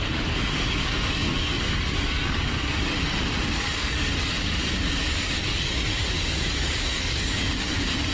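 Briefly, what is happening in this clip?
Wind rushing over a shoulder-mounted action camera on a Honda CBR1000RR Fireblade SP at track speed, with the four-cylinder engine faint beneath it, its pitch rising and falling as the revs change.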